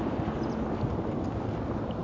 Zabrušany, Česká republika - odkaliště elektrárny Ledvice
voda s popílkem teče z dlouhých potrubí a odtéka do jezera